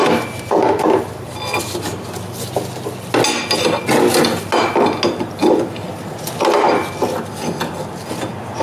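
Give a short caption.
Hand tools and metal brake parts clicking, tapping and scraping as a go-kart's rear brake caliper and carrier are fitted to the axle. The sound comes in irregular bunches of quick sharp clicks with short quieter gaps between them.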